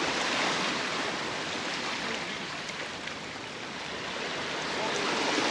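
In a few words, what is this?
ocean waves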